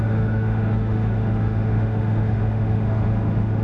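A car driving at a steady speed, heard inside the cabin: a steady low engine drone over road noise, cutting off suddenly near the end.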